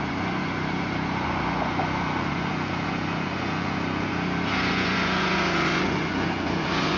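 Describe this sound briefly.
Pressure washer's small engine running steadily while the wand sprays the siding.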